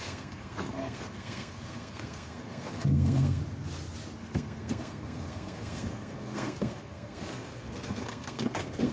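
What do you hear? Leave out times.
Rummaging through trash inside a metal dumpster: plastic bags rustling and scattered knocks of items being moved.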